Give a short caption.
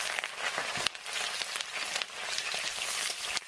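Pork frying in hot oil in a wok over a wood fire.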